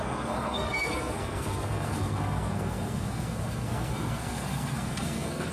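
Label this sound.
concrete pump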